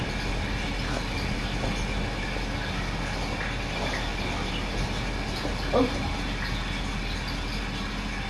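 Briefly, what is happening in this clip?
Steady low hum of the camera's audio, with fleece blanket rustling close to the microphone and a few soft bumps as the blanket is handled.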